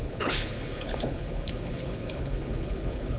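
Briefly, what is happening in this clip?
Inside the cabin, the low road rumble of a car rolling slowly over freshly slurry-sealed asphalt.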